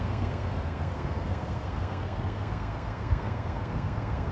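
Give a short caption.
Street traffic on a wet city road: engines running low and tyres hissing on the wet surface.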